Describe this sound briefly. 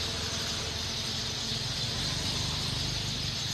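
Steady outdoor hiss with a low rumble of traffic.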